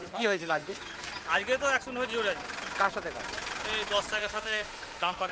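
People talking, with a vehicle engine running in the background.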